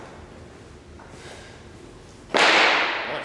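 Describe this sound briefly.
Weightlifter's forceful hissing breaths as he drives a barbell from the rack overhead.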